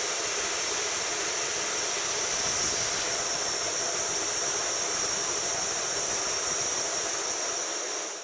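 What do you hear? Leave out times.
Homemade band saw mill running and its blade sawing through a thick log: a loud, steady hissing whir.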